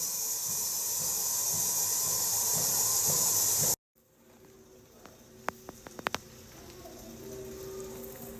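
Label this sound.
hiss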